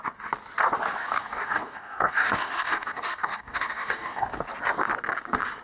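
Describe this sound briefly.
Paper pages of a picture book being turned by hand, several at once.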